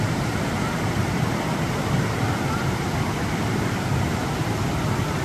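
Water rushing steadily down the stepped cascades of Dunn's River Falls, a constant even roar of falling and churning water.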